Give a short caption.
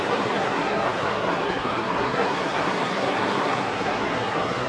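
Steady rush of a fast river riffle, water running over a shallow bed of rounded stones, at an even level throughout.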